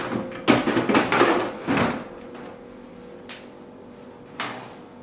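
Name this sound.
drawer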